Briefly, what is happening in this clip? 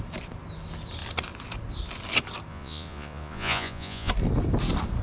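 Fillet knife slicing a whole redfish along the backbone, its blade crackling and clicking over the rib bones and scaly skin in irregular bursts.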